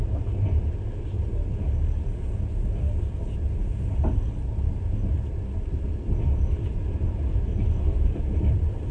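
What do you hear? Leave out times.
Steady low rumble of a passenger train running along the track, heard from inside the carriage, with faint irregular clicks and rattles on top.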